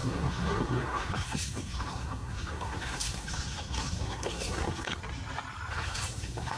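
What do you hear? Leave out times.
Canoe paddle strokes dipping and splashing in river water, irregular and ongoing.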